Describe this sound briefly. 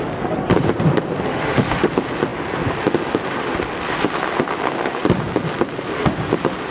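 Aerial fireworks display firing without pause.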